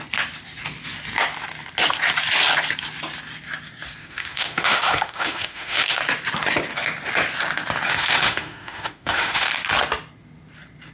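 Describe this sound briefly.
Plastic blister packaging and its cardboard backing card being torn and peeled apart by hand, with irregular bursts of crinkling and tearing.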